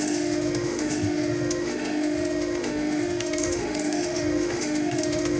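Sliced onion sizzling and crackling steadily in hot oil in a kadhai, just after being dropped in, over a steady low hum.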